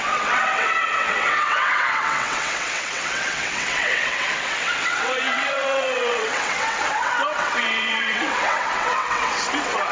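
Tipping bucket on a water-play tower emptying its load: a steady cascade of water pours down and splashes into the pool. Swimmers shout and call out over it in the indoor pool hall.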